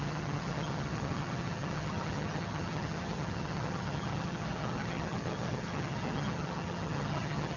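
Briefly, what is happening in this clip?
Coach engine and road noise heard steadily from inside the cab.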